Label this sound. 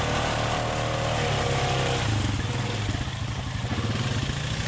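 ATV engine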